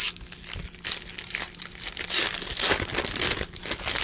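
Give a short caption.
Foil trading-card pack wrappers crinkling and tearing as packs of 2018 Optic baseball cards are opened by hand, mixed with cards rustling and sliding as they are sorted.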